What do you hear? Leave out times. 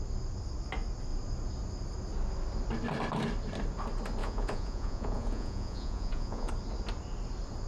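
Sharp metallic clicks and knocks of the portafilter being handled and locked into a home espresso machine, over a steady high chirring of insects.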